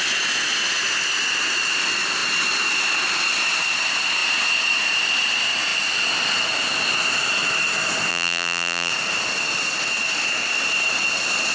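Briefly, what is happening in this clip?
F-16 fighter's Pratt & Whitney F100 turbofan running steadily on the ground, a loud, high-pitched whine over a rushing hiss, holding one pitch throughout.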